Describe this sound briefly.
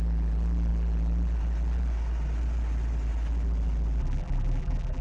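Vehicle engine running under way, heard loud and heavy in the low end from inside the cab, its drone shifting in pitch with speed.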